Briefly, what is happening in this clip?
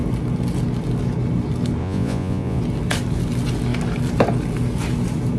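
Light crinkling and two sharp plastic clicks as an instant noodle cup is handled and opened, over a steady electrical hum.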